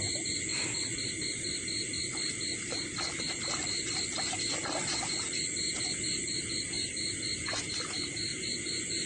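Night chorus of insects: several steady high-pitched trills at once, one of them pulsing rapidly and evenly. A few short clicks and rustles from hands working at the water's edge come through around the middle.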